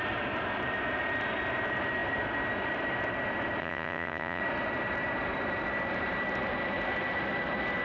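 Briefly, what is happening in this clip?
Four Pratt & Whitney PW4000 turbofans of a Boeing 747-400 Dreamlifter running at high power for takeoff.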